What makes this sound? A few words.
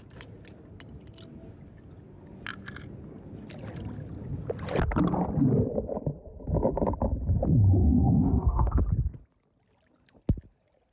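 water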